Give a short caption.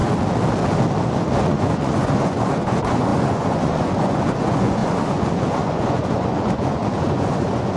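Wind blowing across the microphone: a steady, deep rushing noise with no breaks.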